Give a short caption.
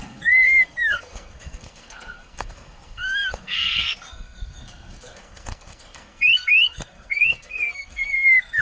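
Male common iora (cipoh) singing: clear whistled notes, some in quick runs of three or four short falling whistles, others single rising-and-falling whistles, with short pauses between phrases. A few brief rustling noises come in between the notes.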